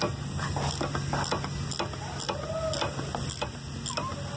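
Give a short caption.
A ratchet clicking in a long run of irregular strokes while loosening the oil filter housing cap.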